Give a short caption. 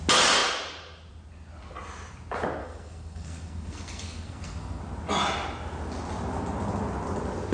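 Loaded barbell with rubber bumper plates set down on a rubber floor mat between deadlift reps.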